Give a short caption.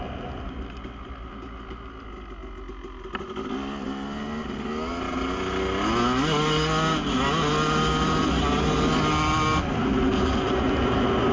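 KTM SX250 single-cylinder two-stroke dirt bike engine, fitted with a Pro Circuit R-304 shorty silencer.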